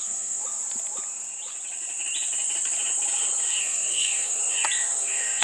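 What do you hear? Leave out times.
Steady high-pitched drone of insects.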